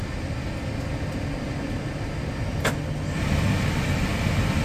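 Airbus A320 engine (CFM56-5B) running during a ground engine run, heard from inside the cockpit as a steady rumble. A single click comes near the middle, and the noise grows louder and brighter about three seconds in.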